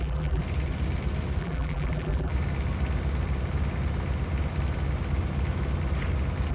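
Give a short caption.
Diesel engine of a SealMaster Crack Pro oil-jacketed mastic melter running steadily, a constant low drone that does not change.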